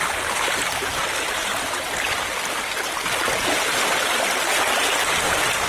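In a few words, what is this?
waves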